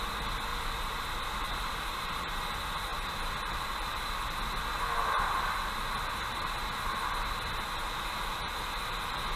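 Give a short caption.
Steady road noise of a car driving at about 60 km/h, picked up by a dashcam microphone.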